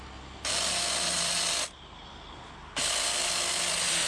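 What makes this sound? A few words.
chainsaw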